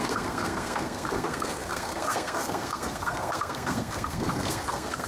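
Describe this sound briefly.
A buggy horse's hooves clip-clopping steadily on a paved road.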